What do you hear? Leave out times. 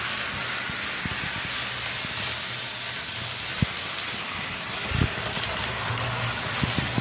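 Model electric locomotive running on the track.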